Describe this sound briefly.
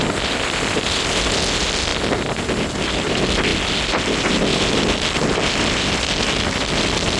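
Rough, hurricane-driven surf washing up the beach under steady wind buffeting the microphone.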